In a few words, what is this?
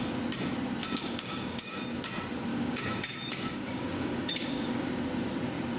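hammer on anvil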